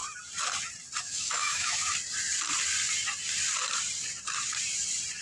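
Dry wheat stalks crunching and rustling as they are cut by hand at the base, in irregular crisp strokes about once a second.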